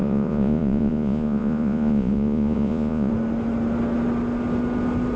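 Yamaha RD250LC's two-stroke parallel-twin engine running on the road, a steady engine note that climbs slowly in pitch as the bike pulls along.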